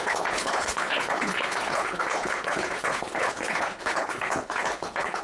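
A small audience applauding, steady clapping that dies away near the end.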